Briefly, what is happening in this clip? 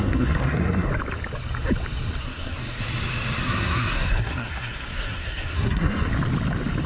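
A scuba diver breathing through a regulator underwater: two long bubbling exhales with a short hissing inhale between them, over a low steady rumble.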